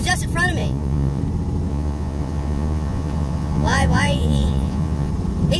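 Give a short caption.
Steady low drone of a semi-truck's engine and road noise in the cab while driving.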